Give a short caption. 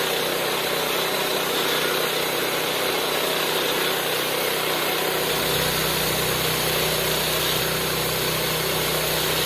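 Homemade bandsaw sawmill running: its small gas engine drives the band blade steadily through a log.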